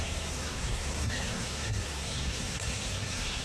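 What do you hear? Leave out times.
Indian honey bees (Apis cerana indica) buzzing steadily around an opened hive box as a honeycomb frame is lifted out.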